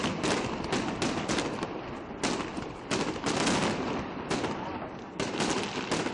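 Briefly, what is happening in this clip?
Aerial fireworks shells bursting in rapid succession, a dense, very loud string of bangs and crackles.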